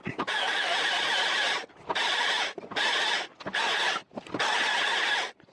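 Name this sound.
chainsaw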